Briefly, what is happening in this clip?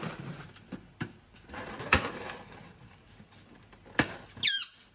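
Hands rubbing and squeezing an inflated latex balloon, the rubber squeaking and creaking, with a couple of sharp clicks.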